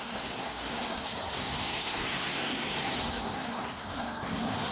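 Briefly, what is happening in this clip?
Shark Navigator upright vacuum running and pushed back and forth over a rug, sucking up glitter and confetti debris with a light crunch.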